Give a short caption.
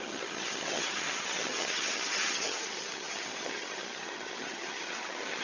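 Union Pacific freight train of three-bay covered hopper cars rolling past, its steel wheels clicking and clattering over the rail joints in a steady stream.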